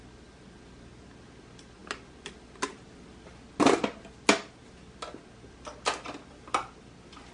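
Sharp clicks and knocks of hard lucite handbags being handled and set down: about nine over five seconds, the loudest a pair of knocks about four seconds in, over quiet room tone.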